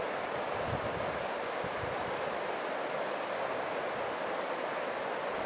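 Mountain river rushing over rocks where the current pours into a pool: a steady, even rush of water.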